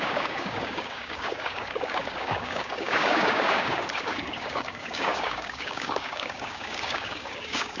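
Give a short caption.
Nile crocodiles thrashing and spinning on a carcass in shallow mud and water.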